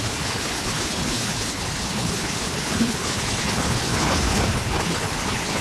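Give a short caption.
Storm wind blowing across a tropical beach with ocean waves washing ashore and palm trees tossing.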